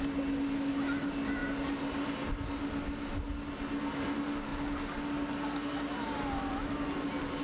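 Steady jet aircraft engine noise with a constant droning hum that holds one pitch throughout.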